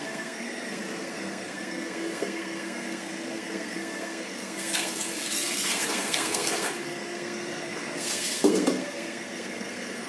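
Kitchen tap running into an aluminium pot for about two seconds midway, followed by a short splash and a clunk of the pot about a second and a half later. A steady low hum runs underneath.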